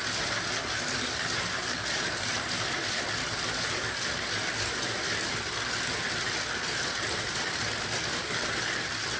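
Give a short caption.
Many marbles rolling at once through a Gravitrax marble run: a steady, dense rattle of small clicks as they run along the rails and drop through the plastic tiles.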